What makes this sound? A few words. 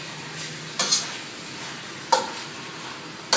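wok stirring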